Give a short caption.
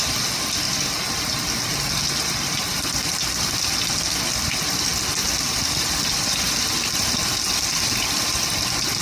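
Water pouring steadily over a gas grill's lid and control panel, splashing and dripping onto the ground below.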